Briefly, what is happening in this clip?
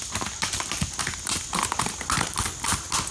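Horse's hooves striking a gravel track at a brisk gait: a rapid, even run of sharp hoofbeats that grows louder as the horse passes close by.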